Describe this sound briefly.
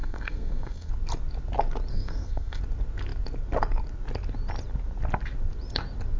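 Close-up crunching and chewing of frozen matcha ice, with dense, irregular sharp cracks as the ice breaks between the teeth.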